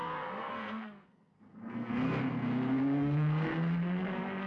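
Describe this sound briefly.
1950s Grand Prix racing car engines running at high revs as cars go by, the pitch falling as they slow and rising again as they accelerate away.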